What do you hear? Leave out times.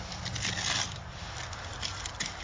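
Tin snips cutting through an alligator gar's hard, scaly armoured skin, making irregular sharp metallic snaps and crunches, along with a knife scraping and slicing along the scales, over a low steady background rumble.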